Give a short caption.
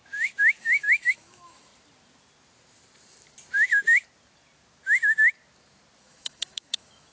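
A person whistling to call a puppy back: short rising whistles in quick groups of two to four, repeated several times.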